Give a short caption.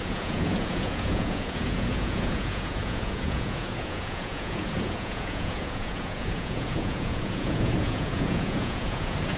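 Heavy rain falling steadily.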